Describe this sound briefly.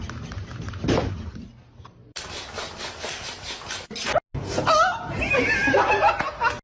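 People laughing and talking in a string of short snippets, each cut off suddenly.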